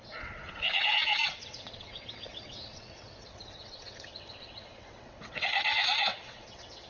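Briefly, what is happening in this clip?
Nigerian Dwarf goats bleating.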